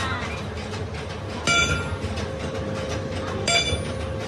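Two heavy hammer blows on a steel truck axle shaft, about two seconds apart, each leaving the shaft ringing briefly as it is hammered straight across a support.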